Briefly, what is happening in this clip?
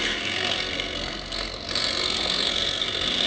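Wood lathe spinning a wood-and-resin blank while hand-held turning tools, including a carbide-tipped tool, cut into it: a steady scraping hiss over the lathe's running hum, broken by a few brief drops.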